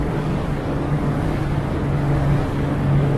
Zhunan Township, Miaoli County - In the woods
In the woods, wind, Wind Turbines, Zoom H2n MS+XY